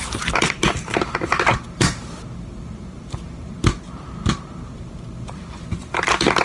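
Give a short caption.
Hard plastic clicks and knocks, with some rustling, as a small sport-stacking timer is pushed and wiggled into the lock-in slot of a stack mat, which is not going in easily. The clicks come singly and in short runs.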